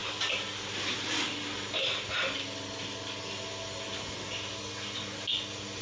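Goat milking machine running with a steady mechanical hum, broken by a couple of short, sharp hisses of air.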